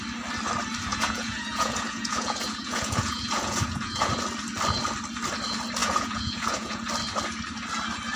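Water sloshing and splashing as a heap of carrots is trodden and stirred underfoot in a shallow water-filled pit to wash them, pulsing about twice a second with each step.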